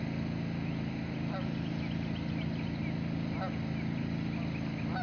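Geese honking across the water, three short separate honks about two seconds apart, over a steady low drone.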